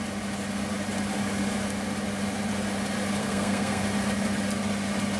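Kitchen appliance running: a steady low electrical hum under an even, fan-like rush of noise.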